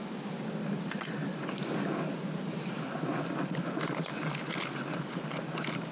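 Small sharp clicks and light rustling from handling fishing tackle close to the microphone: a pair about a second in and a few more around four to five seconds, over a low steady hum.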